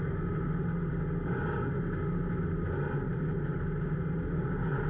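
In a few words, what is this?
car engine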